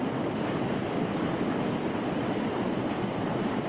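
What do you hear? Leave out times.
Whitewater rushing and churning in the rapids of a wild-water slide channel, a loud steady rush.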